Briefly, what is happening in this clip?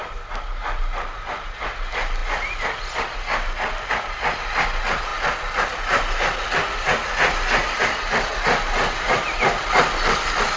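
Southern Railway M7 class 0-4-4T steam tank locomotive working a train of empty coaches up a steep gradient, its exhaust beating in a steady rhythm with the hiss of steam. The beats grow steadily louder as the engine approaches.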